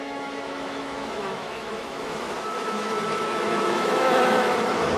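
A swarm of bees buzzing around a knocked-down nest, many wavering tones at once, growing steadily louder.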